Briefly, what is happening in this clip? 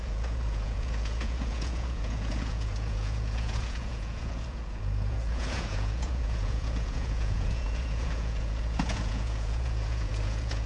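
Hyundai excavator's diesel engine running steadily with a deep hum.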